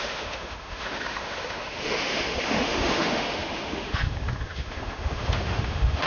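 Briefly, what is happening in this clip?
Small waves washing and lapping over a pebble shore.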